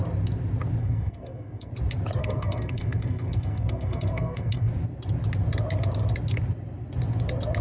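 Spoon stirring fast in a small glass of coffee, honey and hot water, clicking rapidly against the glass, with two short pauses, about one and a half seconds in and about six and a half seconds in.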